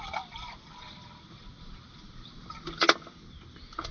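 Water being poured out to measure it, with a sharp click about three seconds in.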